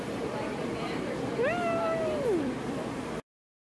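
One long, high-pitched vocal sound from a person, rising, held and then falling, about halfway in, over the chatter of a crowd. Near the end the sound cuts out for half a second and comes back with a click.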